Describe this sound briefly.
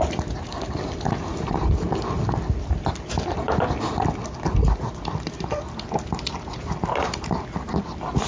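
A small white dog licking a man's nose and face close to the microphone: irregular wet licks and tongue smacks.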